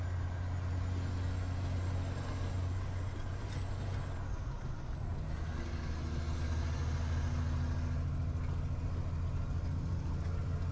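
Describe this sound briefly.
Semi-trailer truck's diesel engine pulling up a grade under load, heard inside the cab. The engine note climbs.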